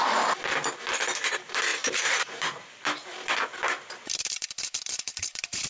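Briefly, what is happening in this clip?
Steel sockets and spanners clattering and clinking against each other and the tabletop.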